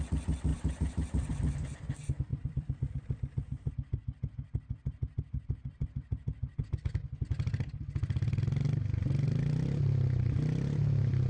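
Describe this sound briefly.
1955 BMW R25/3's 247 cc single-cylinder OHV four-stroke engine running, its exhaust pulsing steadily.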